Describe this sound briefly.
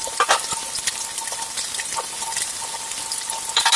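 Small whole fish frying in hot oil in a nonstick pan on a gas burner: a steady sizzle.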